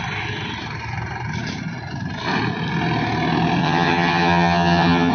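Swaraj 843 XM tractor's three-cylinder diesel engine running as it hauls a trailer loaded with mud, getting louder from about halfway through as the tractor comes closer.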